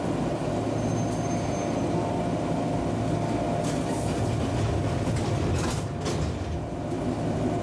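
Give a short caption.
Enshu Railway electric local train running on the rails, a steady rumble and hum from motors and wheels.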